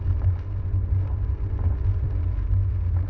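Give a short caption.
Car driving on a wet road, heard from inside the cabin: a steady low rumble of engine and tyres on the wet pavement, with scattered light ticks of rain on the car.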